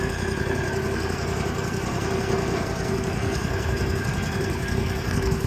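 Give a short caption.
Wood-Mizer LT40 sawmill engine running while its hydraulics work the log.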